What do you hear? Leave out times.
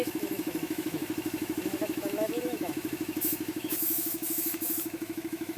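An engine running steadily at an even pitch, with a fast, even pulse.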